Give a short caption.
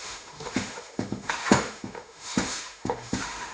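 Chicken pieces being tossed and rubbed with spice masala by hand in a non-stick cooking pot.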